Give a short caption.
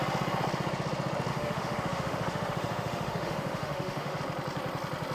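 Small mud-motor boat engine running steadily under way.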